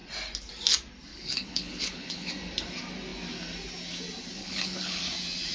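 Plastic comb scratching through thick, tightly coiled hair in a few short, quiet strokes, over a faint steady hum.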